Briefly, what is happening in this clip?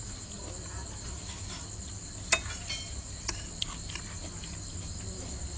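Night insects chirring steadily and high-pitched, with scattered clinks of a metal spoon against a ceramic plate and bowl.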